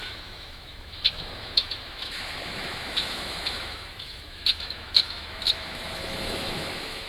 Nangan Township, Taiwan - On the coast
Sound of the waves, Electric box noise
連江縣, 福建省, Mainland - Taiwan Border, 15 October 2014